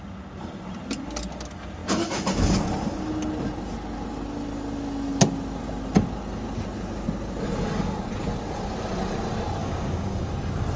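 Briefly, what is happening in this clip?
Diesel passenger train passing over the level crossing.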